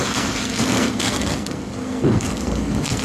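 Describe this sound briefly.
Plastic-bagged towel packs crinkling and rustling as they are handled, lifted off a conveyor belt and dropped into a cardboard box, in an irregular run of short rustles. A steady low machine hum runs underneath.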